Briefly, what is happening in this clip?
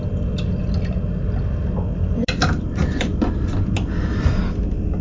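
Water dripping and trickling from a bottle poured into a marine diesel's cooling-water fitting, with scattered light clicks and taps of a screwdriver and metal fittings on the raw-water pump.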